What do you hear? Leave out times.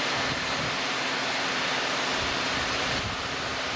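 Steady hum and hiss of a standing Amtrak passenger train idling at the platform, with wind buffeting the microphone.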